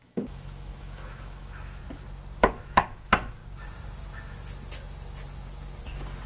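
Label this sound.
door knock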